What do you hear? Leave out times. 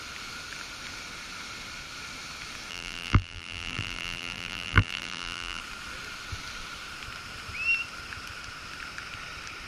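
Steady rush of a waterfall and whitewater.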